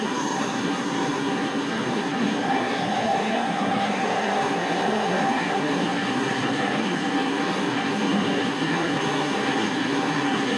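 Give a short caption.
E2 series Shinkansen train, coupled to a Komachi set, rolling past along the platform with a steady rumble of wheels on rail. A faint whine from the traction motors rises slowly in pitch as the train gathers speed.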